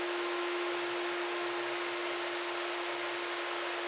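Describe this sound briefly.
Electric motor-driven machine running steadily: one constant hum-whine over a strong even hiss, with no change in speed.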